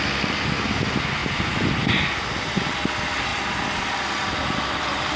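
Steady engine drone of a snow-clearing tractor-loader with wind on the microphone, and a brief high squeak about one and a half seconds in.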